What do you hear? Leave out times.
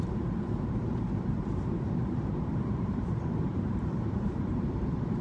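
Steady engine and airflow noise inside the cabin of a Boeing 737-800 descending on approach, from its CFM56-7B turbofans, with a faint steady whine over a deep rumble.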